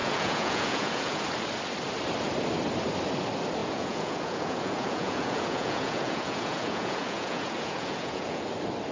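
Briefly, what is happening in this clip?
Ocean surf.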